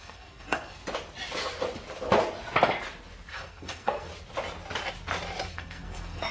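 Irregular metallic clinks and knocks of hand tools and steel engine parts as connecting-rod caps and bolts are fitted with a 14 mm wrench on an Isuzu Panther diesel engine during a rebuild, with a short bright metallic ring near the end.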